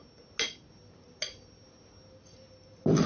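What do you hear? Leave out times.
Metal flour sieve being knocked against a mixing bowl to shake flour through: two light clinks.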